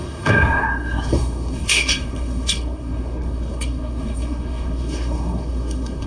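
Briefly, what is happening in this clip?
Metal cookware clattering.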